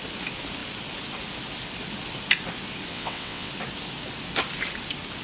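Pork and duck meat sizzling on a hot tabletop griddle: a steady hiss with a few sharp pops of spitting fat.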